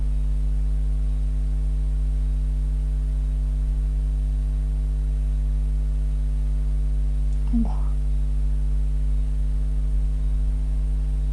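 Steady electrical mains hum throughout, with one brief vocal sound about seven and a half seconds in.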